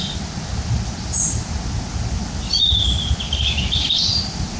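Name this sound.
bird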